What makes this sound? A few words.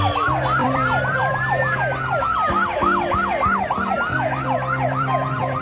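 siren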